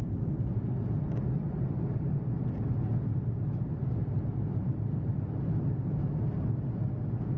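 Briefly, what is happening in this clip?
Steady rumble of an Airbus A330-300 in its climb after takeoff, engine and airflow noise heard inside the cabin.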